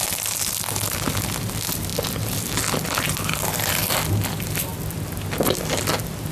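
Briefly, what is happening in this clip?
Biting and chewing a Korean corn dog with a crunchy fried, sugar-coated crust.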